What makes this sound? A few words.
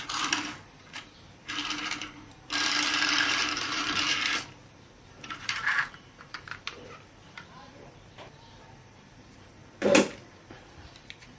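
toy car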